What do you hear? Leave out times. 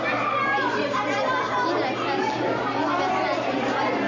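Chatter of many overlapping voices, children's among them, carrying on steadily in a large echoing hall.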